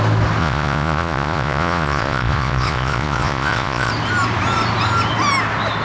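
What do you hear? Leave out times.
Bernese Mountain Dog puppies whimpering and yipping in short, faint squeaks as they play over their mother.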